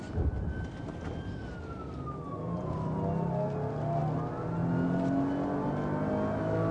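Police car's siren on a slow wail, rising and falling, heard over the cruiser's engine accelerating hard, growing louder and climbing in pitch from about the middle. A brief thump about half a second in.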